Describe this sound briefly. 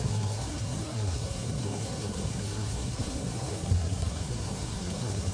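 Steady electrical mains hum with a stack of buzzing overtones, under faint, indistinct talking.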